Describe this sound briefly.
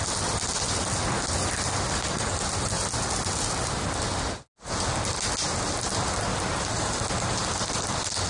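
Wood fire crackling inside a wood-burning stove, with a steady hiss and frequent irregular sharp pops.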